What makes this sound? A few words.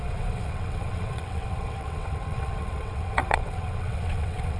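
boat engine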